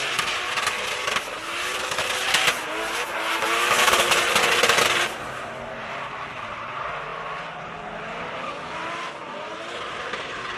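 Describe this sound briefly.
Turbocharged Nissan 240SX (S13) drift car sliding, its engine revving up and down over screeching tires.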